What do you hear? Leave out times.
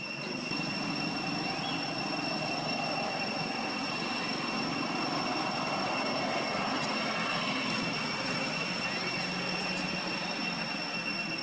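Outdoor ambience.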